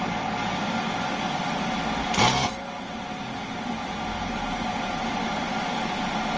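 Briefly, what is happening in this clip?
Vacuum desoldering gun running with a steady whirring hiss while desoldering a circuit-board module's pins.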